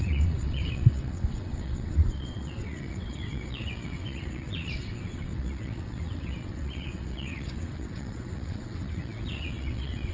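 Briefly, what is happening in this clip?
Birds singing in short repeated trills over a steady low rumble.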